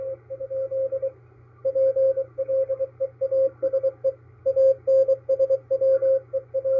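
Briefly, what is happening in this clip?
Morse code from coast station KPH San Francisco on a shortwave receiver in upper sideband: a single tone keyed in dots and dashes, sending its call signs KPS and KPH and a request to answer, over a faint hiss and low hum.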